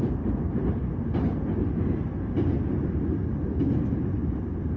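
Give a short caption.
Hankyu Kobe Line commuter train running, heard from inside the carriage: a steady low rumble of wheels on rail with irregular clacks over the rail joints.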